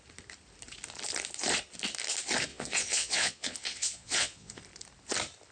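Glossy slime being squeezed and pressed by hand, making a rapid run of sharp clicks and pops that starts about a second in, with one loud pop near the end.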